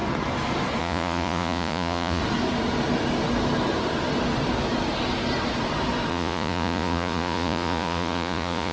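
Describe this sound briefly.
Ahmedabad Metro train running, heard from inside the carriage: a steady rumble of wheels on the track with an even hum over it, unchanging throughout.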